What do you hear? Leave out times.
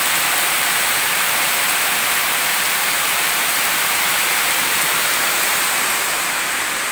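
Heavy rain pouring down in a steady, even hiss.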